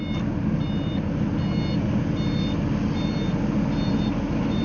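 A vehicle reversing alarm beeping steadily, about one short high beep every 0.8 seconds, over the constant low rumble of the engines of a tandem road roller and an asphalt paver working on fresh asphalt.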